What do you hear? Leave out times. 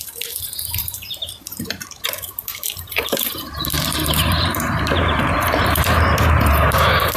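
Small wild birds feeding at a feeder: frequent sharp clicks of beaks pecking at seed.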